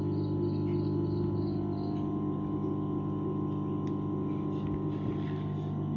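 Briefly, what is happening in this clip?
A steady low hum made of several held tones.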